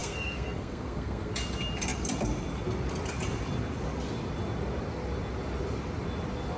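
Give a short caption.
Subway fare gate in use.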